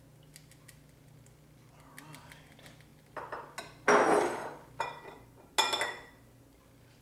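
A glass sauce jar clinking and knocking against a glass baking dish as the last spaghetti sauce is emptied out. Quiet at first, then about five knocks a little over halfway through, several with a glassy ring, the loudest near the middle.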